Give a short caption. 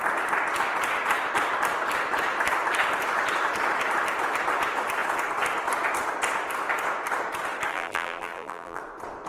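Audience applauding.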